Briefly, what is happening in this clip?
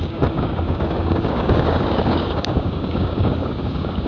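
Wind buffeting the microphone and water rushing past the hulls of a Hobie 20 catamaran sailing at speed, with a steady low hum that comes and goes and a few sharp clicks from the boat.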